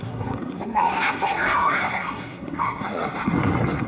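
Aerial fireworks bursting, with a low boom about three and a half seconds in, amid the voices and shouts of onlookers.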